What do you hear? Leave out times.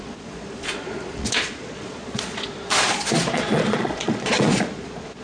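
Scattered knocks, clicks and rustles of handling, ending in sharper clicks as a hand tool works at a plastic electrical box with its wires.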